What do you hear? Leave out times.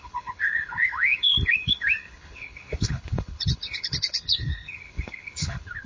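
White-rumped shama singing in varied phrases of whistles, slurred notes and quick trills, with short pauses between them.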